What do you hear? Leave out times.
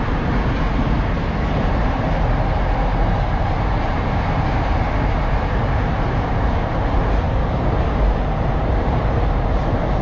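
Steady running noise inside a moving 81-760/761 'Oka' metro car: wheels on the rails and the train's running gear.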